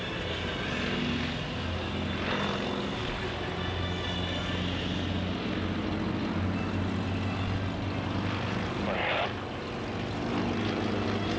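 Propeller engines of two Yak-55 aerobatic planes droning overhead, their pitch shifting as they manoeuvre, with a brief burst of noise about nine and a half seconds in.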